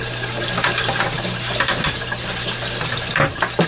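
Water running steadily into the aquaponics fish tank from its inlet, over a steady low hum. Sharp plastic clicks and knocks from handling the bucket and zip tie cut in a few times, the loudest about three and a half seconds in.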